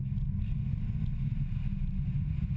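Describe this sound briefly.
Mitsubishi Lancer Evolution's turbocharged four-cylinder engine pulling hard through an autocross run.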